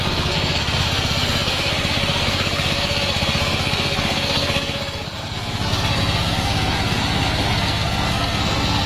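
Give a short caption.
Stationary engine powering a bandsaw mill, running steadily as it turns the V-belt pulley.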